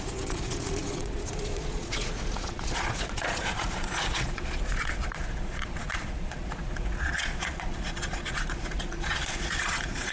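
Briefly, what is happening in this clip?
Hands handling a paper leaflet and a kraft cardboard box with its cardboard insert.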